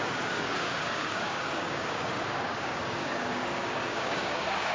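Steady road traffic, with cars and motorbikes passing.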